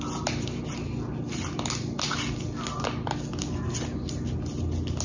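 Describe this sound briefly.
Plastic bag of modelling clay being handled and pulled open.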